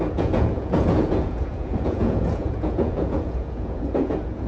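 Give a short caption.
JR 221 series electric train running at speed.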